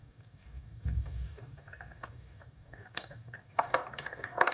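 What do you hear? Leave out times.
A domestic cat meowing several times, mixed with clicks and rustling as two LiPo battery packs are pulled out of a model boat's hull.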